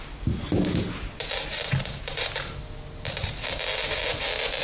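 A few light knocks and scrapes as a wooden block is set down on a cloth-covered table and an acoustic termite detector is fitted to it, then a faint steady hiss over the last second or so. No termite clicking comes through the detector: no live termites in this piece of wood.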